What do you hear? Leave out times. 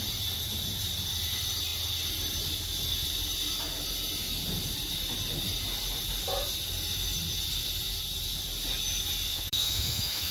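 Angle grinders cutting, a steady high whine with a hissing rush.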